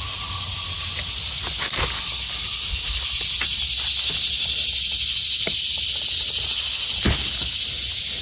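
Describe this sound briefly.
Steady high-pitched drone of an insect chorus in the woods.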